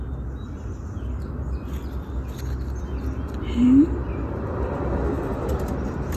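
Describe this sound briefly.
Outdoor ambience with faint, scattered bird chirps. A brief low rising sound.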